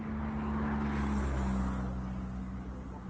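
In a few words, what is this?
vehicle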